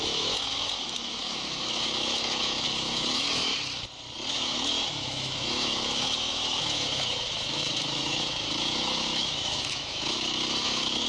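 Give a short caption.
Off-road motorcycle engines working up a rocky trail, the throttle opening and easing off continually.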